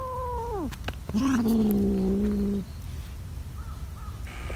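Cats calling face to face: a drawn-out meow that drops in pitch and fades just under a second in. After a short pause comes a lower, louder, steady yowl lasting about a second and a half.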